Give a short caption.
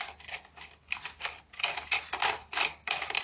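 Screwdriver turning out screws from the plastic chassis of a 1985 Nikko Toyota Hi-Lux RC truck.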